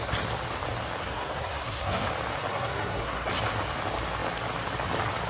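Hot oil sizzling and bubbling steadily in a wok as chicken popcorn pieces deep-fry.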